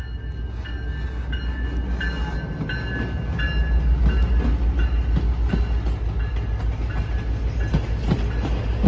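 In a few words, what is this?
train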